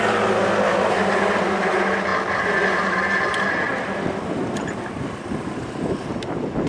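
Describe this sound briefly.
Hankyu 3300 series electric train rolling away around a sharp curve, its wheels running on the rails and fading into the distance.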